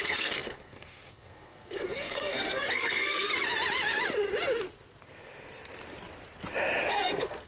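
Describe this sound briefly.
Redcat Everest Gen7 Pro RC crawler's electric motor and geared drivetrain whining in on-and-off bursts as the throttle is worked, the pitch wavering up and down, with short pauses between.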